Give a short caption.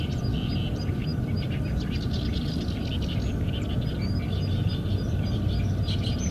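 Small birds chirping and singing in quick, busy runs that come and go throughout, over a steady low background rumble.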